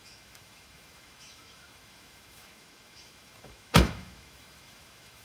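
A car's rear door is pushed shut, landing with one loud thud a little past halfway through.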